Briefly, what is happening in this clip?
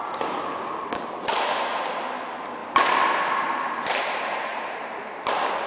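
A badminton rally.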